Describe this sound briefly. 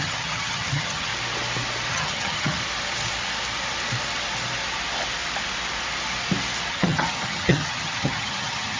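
Fried rice with vegetables and egg sizzling steadily in a frying pan as it is stirred with a wooden spatula.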